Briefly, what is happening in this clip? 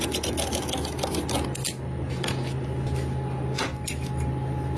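Computer parts being handled and assembled at close range: scattered light clicks and taps of small metal and plastic parts, a screwdriver driving screws into an AIO liquid cooler's pump-block bracket, and a few short rustles of packaging, over a steady low hum.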